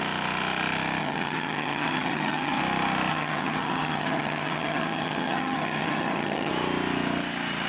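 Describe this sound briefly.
Ride-on lawn mower engine running steadily, its pitch wavering a little, with voices faintly underneath.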